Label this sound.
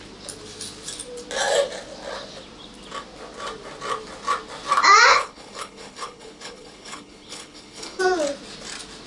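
fabric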